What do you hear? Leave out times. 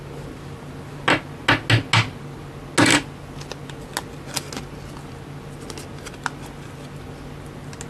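The paper wrapper and folded picture insert of a 1994 Kent Turbo chewing gum being peeled open and unfolded by hand.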